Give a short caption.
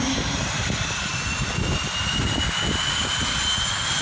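Swiss Air Force F/A-18 Hornet's twin General Electric F404 turbofans running at taxi power, a loud, steady jet whine over a rushing roar.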